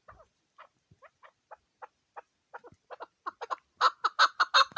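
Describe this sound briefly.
Chukar partridge calling.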